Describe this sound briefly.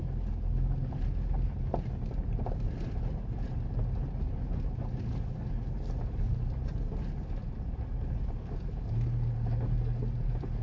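Vehicle driving along a rough gravel dirt track, heard from inside the cab.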